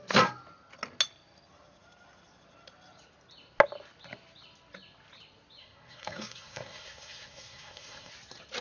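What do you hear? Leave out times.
Water sloshing as vegetables are rinsed by hand in a steel bowl, with chickens clucking and calling in the background.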